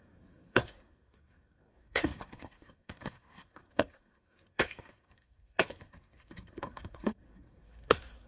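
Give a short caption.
Firewood being chopped: about ten sharp cracks of blows striking and splitting wood, irregularly spaced.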